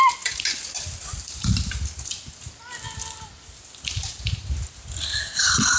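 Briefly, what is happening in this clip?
Low wind rumble on a phone microphone and handling clicks while riding.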